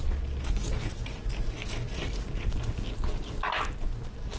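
Pizza dough being kneaded by hand in disposable plastic gloves on a silicone baking mat: irregular squishing, rustling and soft slaps, with one louder, sharper noise about three and a half seconds in.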